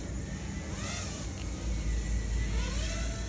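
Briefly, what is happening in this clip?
Small FPV racing drone's motors and propellers whining in repeated surges, the pitch rising and falling as the throttle is worked, over a low rumble.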